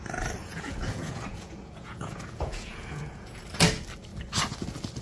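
A Shih Tzu and a Shih Tzu–Pomeranian cross play-fighting, growling and scuffling on a blanket. A short sharp sound about three and a half seconds in is the loudest moment, with another shortly after.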